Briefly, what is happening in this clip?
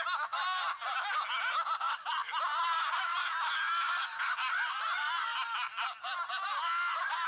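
Several voices laughing hysterically at once, high-pitched and overlapping, with no pause.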